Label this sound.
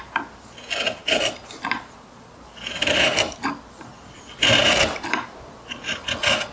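carving gouge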